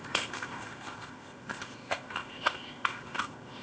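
A cardboard box and its packaging being handled as a kitchen scale is unpacked, with scattered light clicks and taps.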